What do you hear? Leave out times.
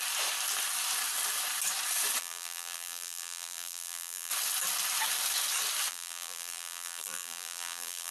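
Chicken breast, bean sprouts and vegetables sizzling in a stainless steel frying pan as they are stir-fried. A wooden spatula turns them, with occasional sharp scrapes and knocks against the pan.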